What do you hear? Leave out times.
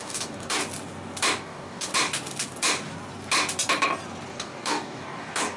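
Mechanical power hammer pounding hot steel in rapid, dense blows. After a cut, about fifteen separate hammer strikes ring on hot steel on an anvil, irregularly spaced.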